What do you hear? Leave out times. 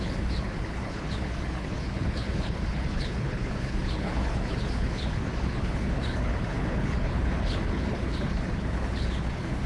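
Cruise ferry Ishitegawa's engines and propellers running astern as it comes alongside, a steady low rumble with churning water.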